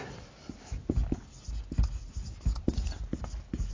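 Marker pen writing on a whiteboard: a run of short, irregular strokes and taps, a few a second, as a word is written out.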